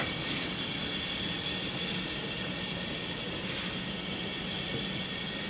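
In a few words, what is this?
steam locomotive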